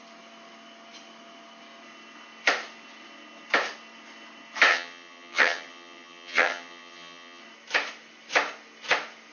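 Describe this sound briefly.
Chef's knife dicing red bell pepper on a bamboo cutting board, with sharp knocks of the blade on the board.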